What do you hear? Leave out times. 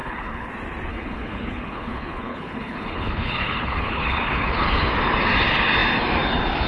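McDonnell Douglas MD-82 airliner's rear-mounted Pratt & Whitney JT8D turbofans flying past on approach.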